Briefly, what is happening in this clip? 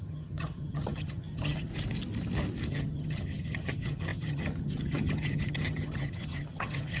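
Stone pestle grinding and crushing fried peanuts against a volcanic stone mortar: a steady gritty scraping with many small clicks and knocks.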